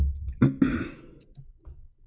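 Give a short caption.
Scattered clicks from a computer.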